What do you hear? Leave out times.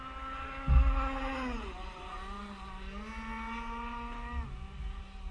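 Radio-controlled petrol boat's RCMK two-stroke engine running at speed.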